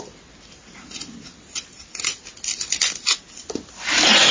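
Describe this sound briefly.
A paring knife scraping the skin off deodeok (Codonopsis lanceolata) roots: irregular short rasping strokes.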